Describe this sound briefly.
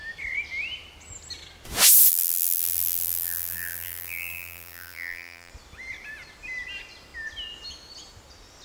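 Wild songbirds singing in short chirping phrases.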